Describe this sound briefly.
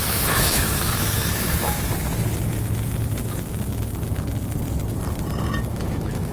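Beef patties sizzling on a Blackstone flat-top griddle.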